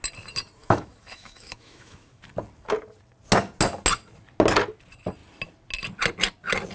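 Hammer striking a punch set against the bearing spacer inside a dirt bike's cast wheel hub, driving the spacer and wheel bearing out: a dozen or so sharp taps at an uneven pace, some in quick clusters.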